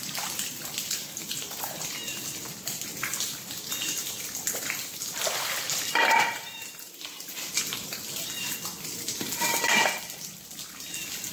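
Two sharp, ringing metallic clanks from a large magnet-fishing magnet on its rope knocking against something hard, about five and a half seconds in and again about four seconds later, over faint dripping water.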